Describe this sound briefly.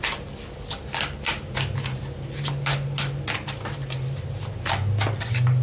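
A deck of oracle cards shuffled by hand.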